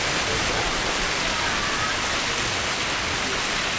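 Castle Geyser erupting: a steady rushing noise of hot water and steam jetting from its cone.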